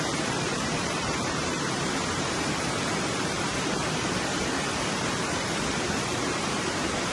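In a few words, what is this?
waterfall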